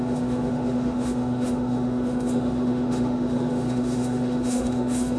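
A steady low electrical hum holds at one pitch throughout, with a few faint light ticks from the hands shaping the dough.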